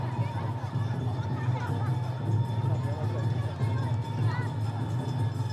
Japan, Fukuoka, Kitakyushu, Tobata Ward, Shinike, ヨイトサ広場 - Tobata Gion Oyamagasa Lantern Festival Opening
The start of the lantern festival is marked.
福岡県, 日本